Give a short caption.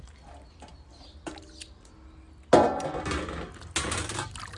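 Cooking handling sounds: scattered knocks and clinks of utensils and dishes.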